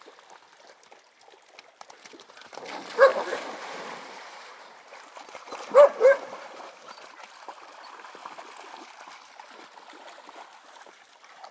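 Dogs barking: one bark about two and a half seconds in and a quick pair about five and a half seconds in, over water splashing and trickling as the dogs wade in a pond.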